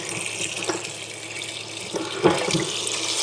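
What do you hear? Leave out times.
Kitchen tap running in a steady stream into a steel pot of shredded cabbage as a hand works the cabbage under the water.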